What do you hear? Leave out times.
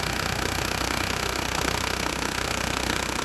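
Case Model C tractor's four-cylinder engine running steadily under load as it pulls a plough.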